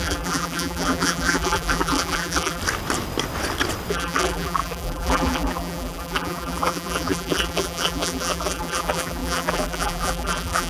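Fillet knife cutting into a northern pike: a dense run of small, irregular clicks as the blade works through the fish's skin and flesh.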